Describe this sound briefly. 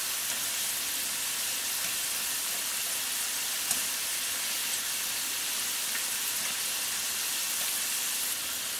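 Potato strips deep-frying in hot oil: a steady sizzle with faint crackling, the first fry at medium heat that cooks the fries through before they are taken out to rest.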